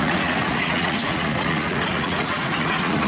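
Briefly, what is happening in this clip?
Small dump truck's engine running steadily and loud close by as the truck moves slowly forward over loose dirt.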